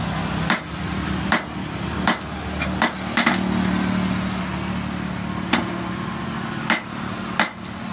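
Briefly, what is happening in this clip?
A hand hammer strikes red-hot steel rebar on a steel block anvil, forging it.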